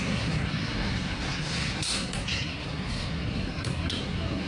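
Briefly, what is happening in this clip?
Scattered metallic clinks and taps of a spanner and loosened bolts and washers on a TVS Victor motorcycle's cylinder head as the head bolts are undone, some with a short ringing note.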